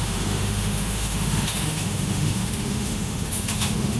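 Concrete mixer truck's diesel engine running steadily at low revs, with an even rushing noise over it and a few faint clicks.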